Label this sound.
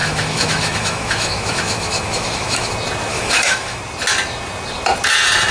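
gasket scraper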